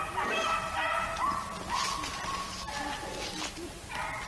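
Pack of beagles baying on a rabbit's track, several voices overlapping in quick repeated bawls, with a couple of sharp clicks in the second half.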